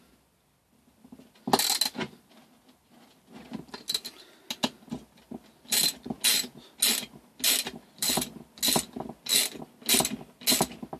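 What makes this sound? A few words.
ratchet wrench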